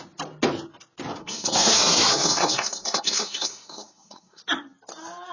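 A stepladder being handled at a front door: sharp knocks and clatter, with a loud scraping rush about one and a half seconds in that fades over the next second or two.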